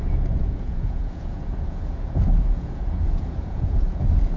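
Road noise inside a car's cabin on a wet highway: a steady low rumble of tyres and engine, swelling briefly about two seconds in.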